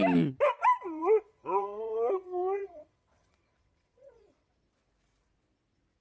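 A pet animal crying in several drawn-out, wavering whines over about three seconds, the first sliding down in pitch, with one faint short cry a little later.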